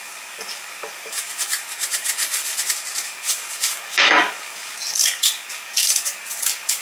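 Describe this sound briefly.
Metal kitchen tongs clicking and clinking while serving pieces of glazed meat into a ceramic dish, with a few louder clunks of utensils and food against the dish.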